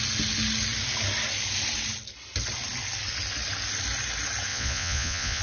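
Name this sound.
running water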